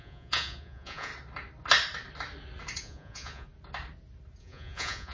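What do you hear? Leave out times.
A small cardboard box being handled: irregular light clicks, taps and rustles.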